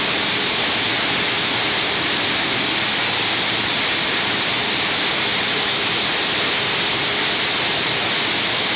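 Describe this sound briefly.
Y81-series hydraulic scrap-metal baler running, its hydraulic power unit making a loud, steady, even noise while a compressed bale of shredded scrap is pushed out.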